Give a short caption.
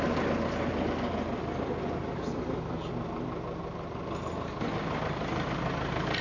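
A tow truck's diesel engine idling steadily, with people talking over it at times.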